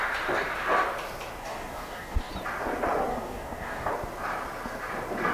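Pool hall background: a faint murmur of voices with scattered light clicks, and a dull thump about two seconds in.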